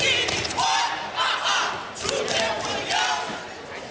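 Crowd yelling and cheering in a large hall, with loud shouted voices rising and falling above the din and a few sharp smacks among them.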